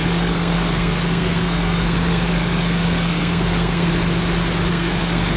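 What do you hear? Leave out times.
Double-decker highway coach's diesel engine idling steadily, a constant low hum under an even rush of engine noise.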